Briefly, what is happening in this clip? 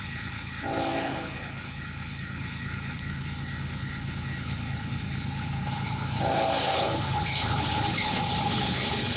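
Grade crossing bell ringing steadily while a slow diesel freight train approaches.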